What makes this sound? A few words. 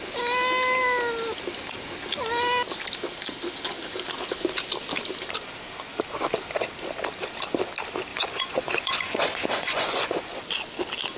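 cat, chopsticks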